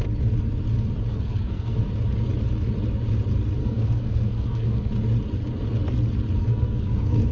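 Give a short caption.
Steady low rumble of wind buffeting the microphone and road noise from a bicycle ride, with a few faint clicks.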